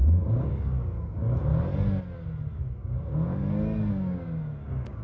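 BMW car engine revved in park, its pitch rising and falling twice as the throttle is blipped.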